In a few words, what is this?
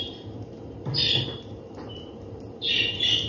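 sieve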